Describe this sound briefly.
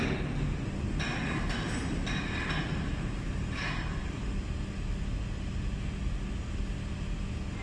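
Vertical rubber injection molding machine running in a workshop.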